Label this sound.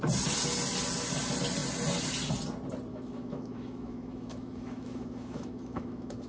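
water tap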